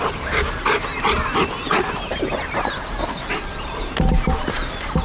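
Footsteps on dry field ground, faint at first, then a quick run of heavier footfalls from about four seconds in. Faint birds twitter in the background.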